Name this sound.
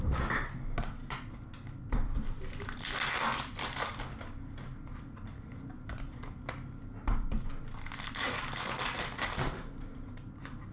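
card pack wrapper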